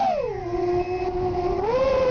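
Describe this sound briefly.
FPV quadcopter's RMRC Blue Series 2600 kV brushless motors and propellers whining, recorded by the onboard camera.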